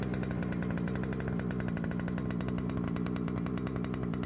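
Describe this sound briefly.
Small two-stroke engine of a 1/5-scale HSP RC truck running steadily.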